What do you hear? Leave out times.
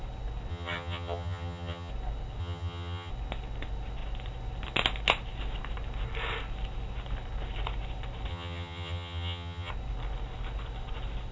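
Sheet of paper rustling and crinkling as it is folded and creased by hand, with a few sharper crackles scattered through, over a steady low hum.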